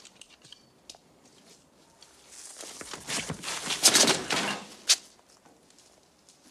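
Sounds of a struggle on a floor: a sharp knock at the start and scattered knocks, then a louder stretch of scuffling noise about two and a half to four and a half seconds in, ending in a sharp knock.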